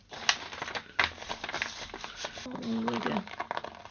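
Newspaper rustling and crinkling as it is pressed and rubbed by hand over a paint-coated mesh on a canvas, in a quick run of irregular crackles.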